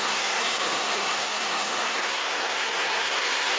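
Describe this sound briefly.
Beach ambience: a steady rushing wash of small surf at the shoreline mixed with a busy crowd's distant voices.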